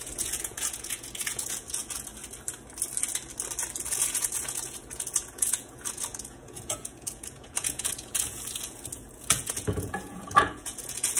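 A chocolate bar's wrapper crinkling and tearing as it is unwrapped, in a run of small crackles. A few sharp knocks come near the end, the loudest about nine and a half seconds in.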